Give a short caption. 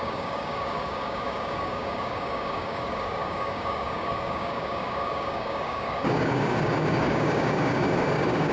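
Steady jet engine and rushing-air noise of aircraft in flight, in spliced sections that jump abruptly in loudness.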